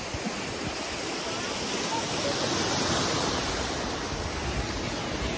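Ocean waves breaking, a steady wash of surf, with wind rumbling on the microphone.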